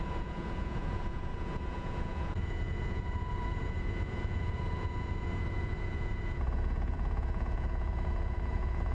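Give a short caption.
Sikorsky Seahawk helicopter's twin turboshaft engines and rotor running, loud and steady: high whining tones over a low rumble.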